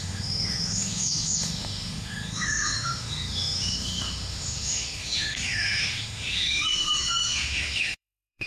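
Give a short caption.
Several birds calling and chirping over a low outdoor background hum.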